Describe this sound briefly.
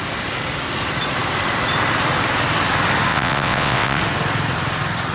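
A motor vehicle passing by.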